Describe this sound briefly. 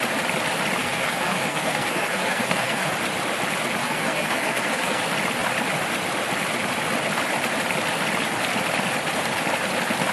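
Steady rush of running stream water.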